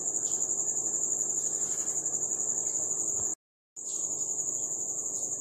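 Crickets chirping: a steady, high-pitched pulsing trill, which drops out for a moment a little past halfway.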